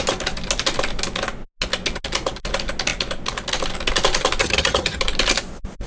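Typing on a computer keyboard: fast, continuous keystrokes with a brief pause about one and a half seconds in.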